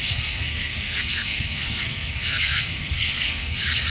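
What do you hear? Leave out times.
Raccoons crunching and chewing food scattered on the ground close to the microphone, in irregular short bursts, over a steady chorus of night insects.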